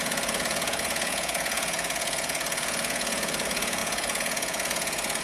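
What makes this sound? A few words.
machine hum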